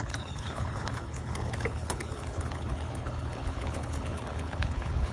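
Juiced Scrambler fat-tyre e-bike pedaled slowly over asphalt, not under motor power: scattered faint drivetrain clicks and tyre noise over a low steady rumble.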